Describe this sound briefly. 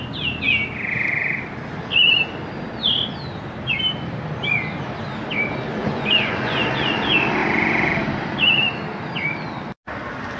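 Small birds chirping in the trees.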